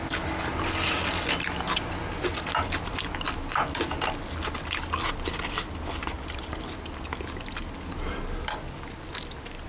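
A person chewing and crunching tortilla chips loaded with ground-beef chili, close up: irregular sharp crunches and clicks that thin out near the end.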